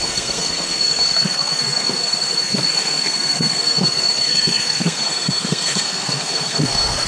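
Footsteps of a person walking along a forest path, irregular soft knocks a few times a second. Underneath run a steady hiss and a constant thin high-pitched tone.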